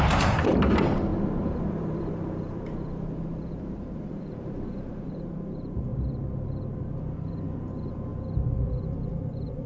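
Two loud bangs about a second apart, the first the louder, with a low rumble ringing on after them and dying away into a low steady drone.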